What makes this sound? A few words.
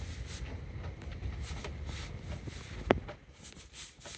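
straw rustling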